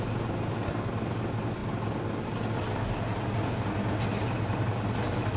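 Glass beer bottles being taken from a cardboard case and set into a bottle fridge: a few faint clinks and a louder knock near the end, over a steady low hum.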